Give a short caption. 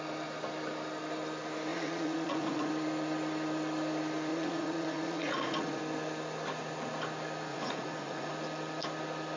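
Low steady hum with a few light clicks as wires are handled.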